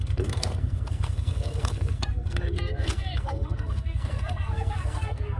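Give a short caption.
Wind buffeting the microphone in a steady low rumble.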